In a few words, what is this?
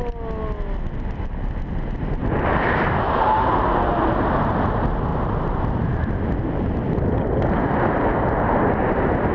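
wind noise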